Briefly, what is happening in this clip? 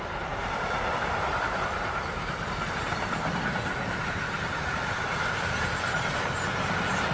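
Electric-hauled freight train passing: the steady rumble and clatter of many wagon wheels on the rails.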